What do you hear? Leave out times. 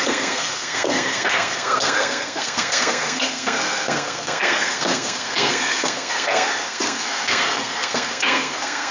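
Footsteps climbing steep stone steps.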